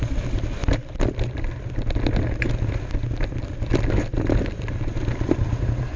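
Wind buffeting the microphone in a steady low rumble, with scattered clicks and rattles from a mountain bike rolling over a dirt and rock trail.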